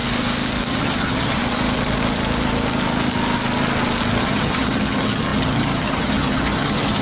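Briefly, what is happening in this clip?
A small engine or motor running with a steady hum over a constant hiss.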